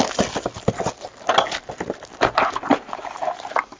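Hands opening a cardboard trading-card box and pulling the packs out. A quick, irregular run of knocks, taps and rustles as the packs and the box are handled.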